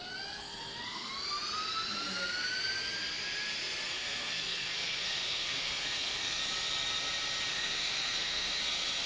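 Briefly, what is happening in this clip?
Blade 450 3D electric RC helicopter spooling up on the ground.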